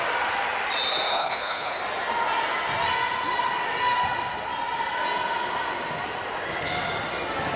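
Overlapping voices of players and spectators in a gymnasium, with a volleyball bouncing on the hardwood court.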